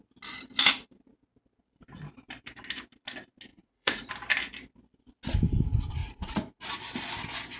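Small household items being handled on a table: clinks, scrapes and rubbing of metal and glass in several short, irregular bursts, with a dull knock of handling on the microphone about five seconds in.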